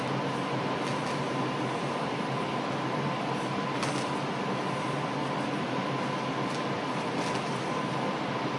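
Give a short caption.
Steady mechanical hum and hiss with a faint high steady tone, like a kitchen's ventilation running. A few faint light clicks of a spatula against a stainless steel bowl as macaron batter is folded.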